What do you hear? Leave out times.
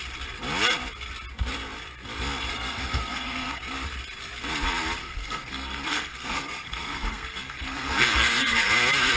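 Dirt bike engine revving hard and dropping back again and again, each pull a rising sweep in pitch as the rider accelerates between turns on a trail.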